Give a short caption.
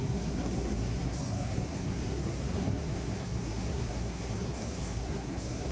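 MTR Island Line metro train running along the underground platform behind platform screen doors: a loud, steady rumble with a faint high wheel squeal over it.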